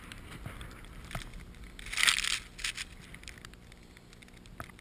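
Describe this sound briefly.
Skis running through deep powder snow.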